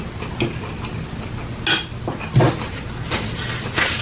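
Metal fork clicking sharply once against a dish about two seconds in, with softer clicks and rustling from eating and from a paper napkin.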